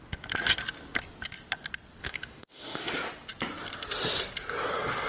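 Handling noise: scattered light clicks and taps with a short scrape, and no engine running.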